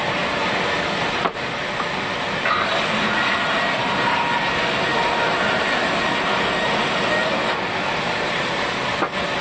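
Large vertical band saw running steadily as its blade rips a thick wooden plank lengthwise. The level dips for an instant twice.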